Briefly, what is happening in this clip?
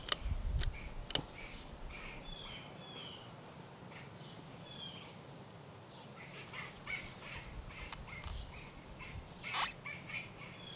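Sharp clicks of a utility lighter's trigger being pressed to light kindling.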